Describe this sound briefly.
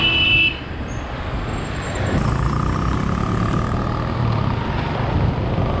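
Ride on a motor scooter: its small engine running under steady road and wind noise on the microphone.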